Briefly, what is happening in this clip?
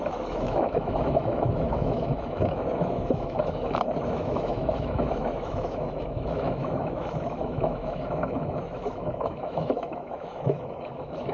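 Sea water rushing and splashing along the hull of a Stealth 457 fishing ski paddled steadily through choppy water, with the splash of the paddle blades at irregular strokes.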